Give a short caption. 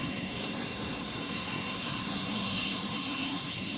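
Black Hawk helicopter's twin turbine engines and rotor running steadily: a loud, even drone with a thin steady whine over it.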